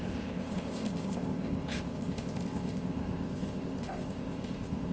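A steady low hum, with a faint tap or two from small handling, one about one and a half seconds in.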